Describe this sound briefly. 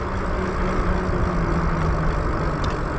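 Wind and tyre noise from an electric bike ridden along a paved road, a steady rushing, with a low steady hum under it that sinks slowly in pitch.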